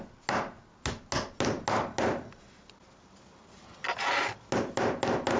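Light, sharp taps of a claw hammer, held short near the head, driving a small steel insert into a 3D-printed plastic magnet housing: about seven taps, a pause with a brief scrape just after four seconds, then about six quicker taps near the end.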